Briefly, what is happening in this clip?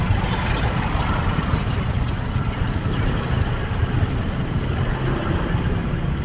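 Street traffic heard from a motor scooter crawling through a jam: a steady low rumble of car and motorbike engines running at low speed, with no single sound standing out.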